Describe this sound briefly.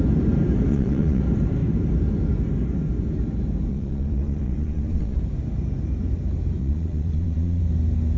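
Cabin noise of a Southwest Airlines Boeing 737 on its landing rollout.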